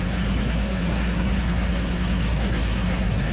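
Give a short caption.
Frick circular sawmill running: the power unit's engine drones steadily while the big circular blade cuts through a red oak log.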